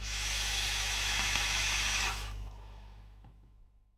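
Puff on an e-cigarette: a steady hiss of air drawn through the device as the coil vaporises the liquid, lasting about two seconds and stopping about two and a half seconds in.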